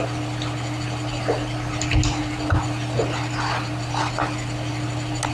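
Computer keyboard keystrokes and mouse clicks: about eight scattered short clicks over a faint steady low hum.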